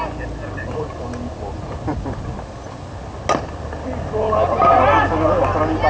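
A slowpitch softball bat hitting the ball: one sharp crack about halfway through, followed by voices calling out.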